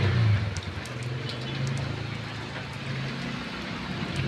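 Rain falling on flooded ground as a steady hiss, with a few small splashes. Under it runs a low steady motor hum that stops about three and a half seconds in.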